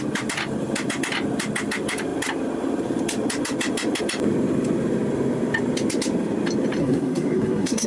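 Steady mechanical hum of a running forge, with quick runs of faint light clicks over it.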